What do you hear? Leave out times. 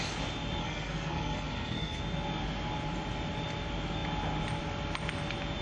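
Compressed-air-foam hose nozzle discharging onto a car fire.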